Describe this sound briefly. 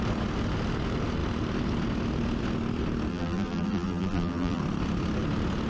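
Briggs & Stratton four-stroke racing kart engine running hard on track, a continuous buzzing note whose pitch rises and falls slowly with the throttle through the laps.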